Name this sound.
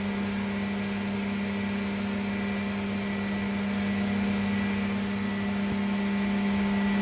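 machining center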